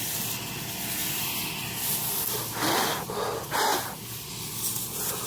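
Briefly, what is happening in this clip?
Steady outdoor hiss.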